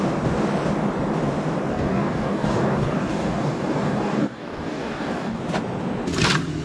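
Steady rush of a rocky river running nearby. Near the end come a couple of light clicks and a short, sharp rustle of dry sticks being handled.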